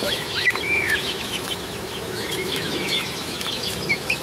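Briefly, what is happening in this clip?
Five-week-old bantam Wyandotte chicks peeping: a dense, steady scatter of short high cheeps from several birds, often overlapping.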